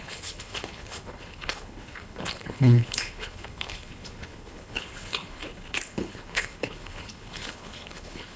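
Close-up biting and chewing of a cheese burst pizza, the crust crunching in many sharp clicks. There is a short, low voiced hum from the eater about three seconds in.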